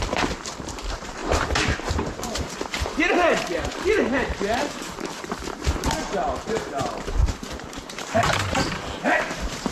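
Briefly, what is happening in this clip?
Hooves of a ridden mule stepping through deadfall and brush in timber, with repeated sharp knocks and cracks among the footfalls.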